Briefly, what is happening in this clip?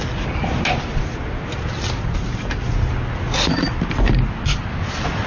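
Handling noises as a cardboard box of head studs is lifted out of a car's interior and set down on the roof: scattered clicks and knocks.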